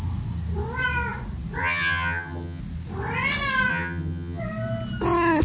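Cats meowing: three drawn-out meows that rise and then fall in pitch, with a short pause between them, and a shorter meow near the end.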